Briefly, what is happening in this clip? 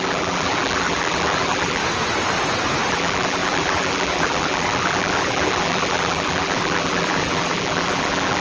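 Shallow mountain river rushing over rocks and boulders in rapids: a steady, unbroken noise of white water.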